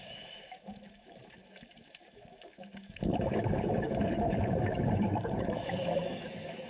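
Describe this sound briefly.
Scuba diver's open-circuit regulator underwater.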